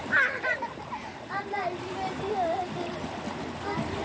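Children's high voices calling and talking, over a steady rushing noise.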